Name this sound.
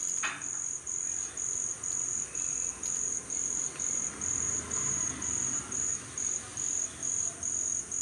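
cricket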